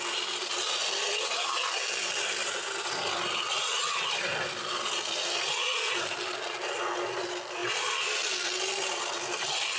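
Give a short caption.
Hand-held electric stick blender running in a glass bowl of cake batter, its motor hum rising and falling as it works through the mixture.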